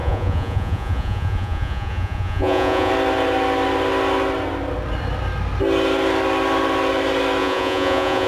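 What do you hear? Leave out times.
Diesel freight locomotive horn (CN ET44AC) sounding three blasts for a grade crossing.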